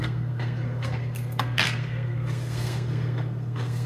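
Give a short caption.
Eating utensils clinking against a bowl and dishes during a meal: scattered light clicks and clinks at irregular moments, over a steady low hum.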